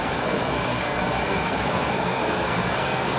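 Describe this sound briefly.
NH90 helicopter running, a steady rotor and turbine noise with a regular low beat from the rotor.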